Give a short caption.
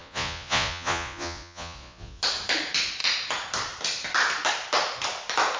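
A child hopping barefoot on one leg on a tiled floor.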